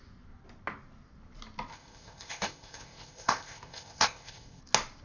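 Hands handling a plastic card holder and card-pack packaging: a string of sharp clicks and crinkling rustles, about seven in all, the loudest about three seconds in.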